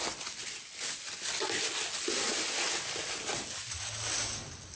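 Plastic freezer bag crinkling and rustling as a book is handled and taken out of it, with a few sharp ticks; the rustling dies down about four seconds in.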